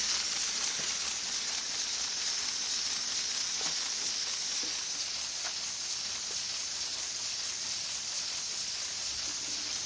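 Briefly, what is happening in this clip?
LEGO pneumatic V8 engine running on compressed air: a steady hiss of air exhausting through its valves.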